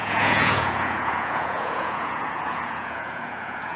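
A car passing close by on the road, loudest about half a second in, its noise then fading slowly as it moves away.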